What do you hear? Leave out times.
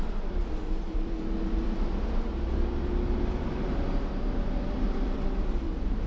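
Cabin sound of a 2015 Gillig Advantage transit bus underway: a steady low road rumble with drivetrain whines that rise and fall in pitch as the bus speeds up and slows.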